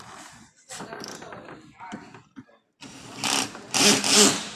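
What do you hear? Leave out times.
Plastic packing sheets and wrapping rustling and crinkling as they are handled, in two longer bursts with short quieter stretches between.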